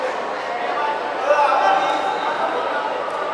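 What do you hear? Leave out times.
Voices shouting and calling out in a large, echoing hall.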